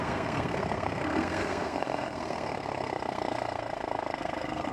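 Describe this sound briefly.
X18 super pocket bike engine running while riding, mixed with heavy wind noise on the helmet-mounted microphone.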